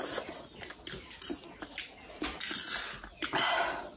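Close-up eating sounds: a metal fork and spoon clicking against a plate, with chewing. Two short, louder hissing rushes, one right at the start and one near the end.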